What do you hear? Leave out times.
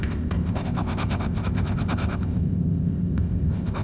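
The edge of a bottle opener scraping the coating off a scratch-off lottery ticket.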